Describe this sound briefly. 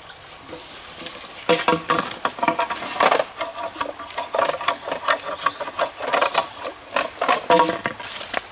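Insects trilling steadily at one high pitch, over a run of irregular sharp knocks and clacks, like things being handled or struck around a camp.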